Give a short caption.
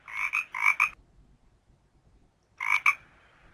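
Frog croaking.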